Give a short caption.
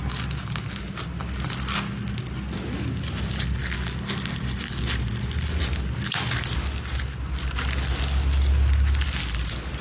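Foam-bead slime (floam) being kneaded and squeezed by hand: a dense crackling and crunching of the foam beads, with sticky tearing as the slime is pulled apart.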